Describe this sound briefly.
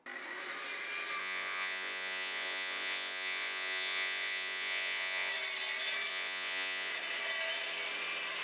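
A run of wooden knocks and scrapes as a pallet, a sheet of board and a saw guide rail are handled and set down.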